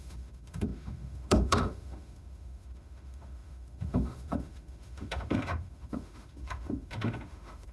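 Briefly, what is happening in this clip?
A hand crimping tool working a crimp sleeve over twisted bare copper ground wires at a metal junction box, with scattered sharp clicks and knocks of tool and wire handling.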